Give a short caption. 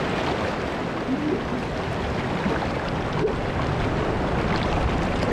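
Turbulent water rushing and splashing around a camera held at the surface of a wild-river water channel, with wind on the microphone.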